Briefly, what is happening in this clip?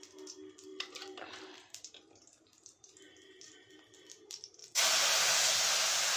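Hot oil in an iron kadhai sizzling loudly as the wet ground masala goes in for the tempering.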